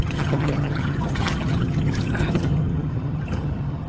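Steady wind rumble on the microphone, with short sharp splashes of water as a hand grabs a lake sturgeon by the tail at the surface.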